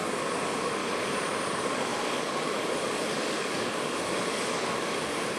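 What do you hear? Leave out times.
Small gas-turbine engines of several large RC scale helicopters running on the ground, a high steady turbine whine over the rush of their spinning rotors.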